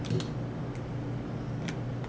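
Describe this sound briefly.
Light, scattered clicks and taps of small knife parts handled by hand: a steel liner being worked out of a Spyderco Endura 4's FRN handle scale. There are about half a dozen clicks.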